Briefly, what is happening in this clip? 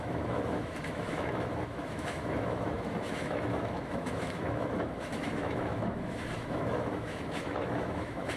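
Portable cement mixer turning a batch of concrete made of cement, sand and gravel: a steady motor hum under the constant rattle and slosh of stones tumbling in the drum.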